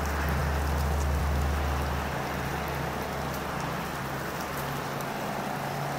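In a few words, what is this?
didgeridoo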